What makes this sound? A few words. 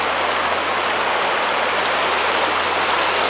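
stream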